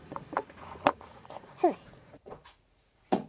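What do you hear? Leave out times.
Metal parts of a milling machine knocked and clanked while it is taken apart by hand: scattered sharp knocks.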